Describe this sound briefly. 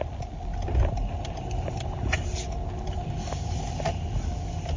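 Car interior road noise: a steady low rumble of engine and tyres while driving, heard inside the cabin.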